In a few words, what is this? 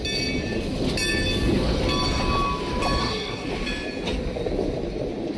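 train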